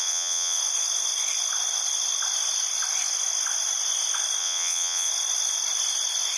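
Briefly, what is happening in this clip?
A steady chorus of crickets: continuous high-pitched trilling that never breaks.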